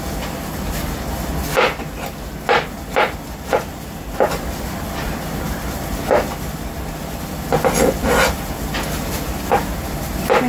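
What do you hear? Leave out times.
Kitchen knife slicing soft, peeled tomatoes on a cutting board: a sharp knock each time the blade goes through and strikes the board.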